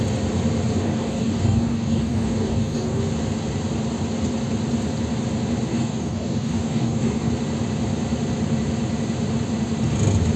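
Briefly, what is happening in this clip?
Cabin sound of a NEFAZ 5299 city bus with a Cummins ISBe 270B diesel engine, heard from inside: the engine runs with a steady low drone over road rumble.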